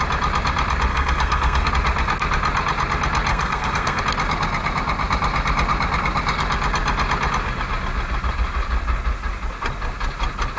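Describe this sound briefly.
A wooden fishing boat's engine running underway, with a rapid, even pulse.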